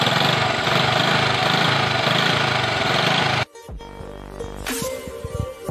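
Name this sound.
motorcycle engine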